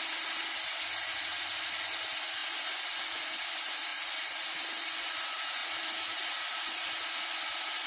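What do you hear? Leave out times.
Three-head CNC wood lathe running, its router spindles cutting carved lines and flower patterns into wooden balusters: a steady hiss of cutting wood over the constant hum of the spindle motors.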